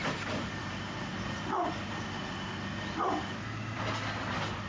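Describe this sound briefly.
Brindle pit bull barking.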